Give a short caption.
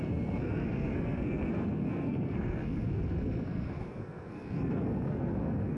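Steady rush of wind over the microphone of a moving vehicle, with its running noise beneath.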